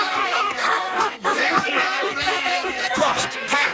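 Many overlapping high voices chattering and laughing at once, with short rising-and-falling cries piling over one another and no clear words.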